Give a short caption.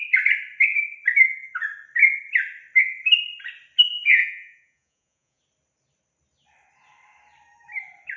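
Yellow-vented bulbul (trucukan) singing.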